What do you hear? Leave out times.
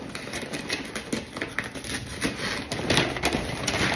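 Cardboard box flaps and paper packing being handled and pulled out: a continuous run of irregular rustles, crackles and scrapes.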